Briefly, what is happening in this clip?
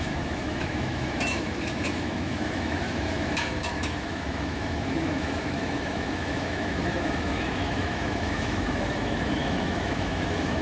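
Steady rumbling background noise.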